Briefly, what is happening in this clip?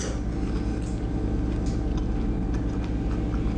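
A person chewing a crisp toasted English-muffin pizza, with scattered small crunching clicks over a steady low hum.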